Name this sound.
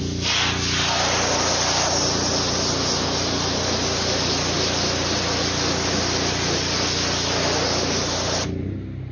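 water spray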